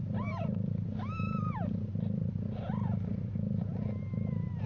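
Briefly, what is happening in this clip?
Mother cat purring steadily while her newborn kittens nurse.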